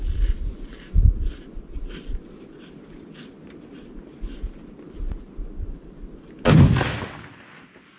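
A single rifle shot from a scoped rifle, sharp and loud about six and a half seconds in, with an echo trailing off. Before it there is only faint low rumbling.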